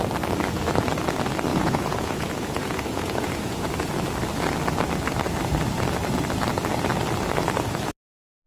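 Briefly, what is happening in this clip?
Muddy floodwater rushing down a stream channel after heavy rain, a steady dense rush of water.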